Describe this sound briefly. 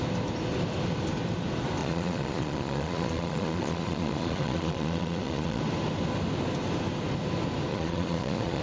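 Cabin noise of an Airbus A320-family jet airliner on approach: a steady rush of engine and airflow, with a faint steady hum tone on top.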